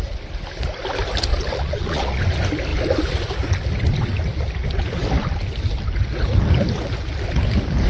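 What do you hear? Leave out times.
Wind rumbling on the microphone, with scattered light taps and rustling.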